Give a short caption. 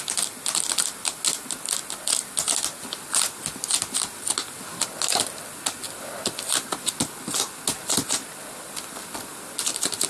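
Light, quick taps and clicks of small craft tools dabbed and pressed against a card on a worktable, coming in irregular clusters.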